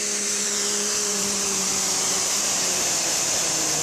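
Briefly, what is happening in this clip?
Diesel pickup truck's engine running hard under full load while pulling a weight sled, with a high whine above the engine note.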